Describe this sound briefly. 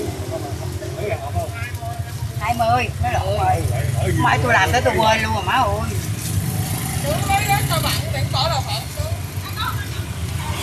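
Busy street traffic.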